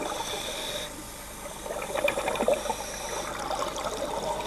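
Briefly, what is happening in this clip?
Scuba divers' exhaled air bubbling and gurgling underwater, a continuous crackly rush with small pops.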